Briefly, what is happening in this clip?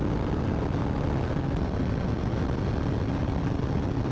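KTM RC 390's single-cylinder engine running steadily while riding at cruising speed.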